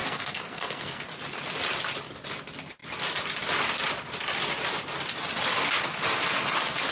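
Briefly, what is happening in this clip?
Rummaging with plastic packaging crinkling: irregular rustles and crackles while a LEGO polybag is searched out.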